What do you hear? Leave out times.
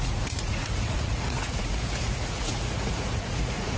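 Small open wood fire crackling, with scattered sharp pops over a low hiss as a carcass's fur is singed in the flames.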